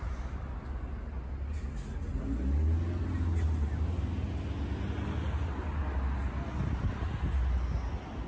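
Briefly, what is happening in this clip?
Road traffic passing on a street.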